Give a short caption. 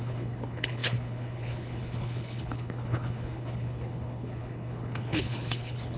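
A few faint clicks and taps of a thin metal blade against a hard work surface as small clay letters are lifted and set down.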